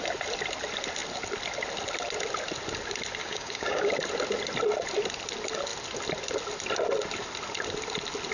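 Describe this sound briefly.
Water moving and gurgling around a camera recording underwater, an uneven wash of sound with many scattered small clicks.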